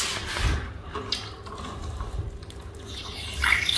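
A flat screwdriver working loose the screw plug on the face of a Wester circulation pump, with a little water dripping and trickling from the plug as it opens. A louder burst of splashing noise comes near the end.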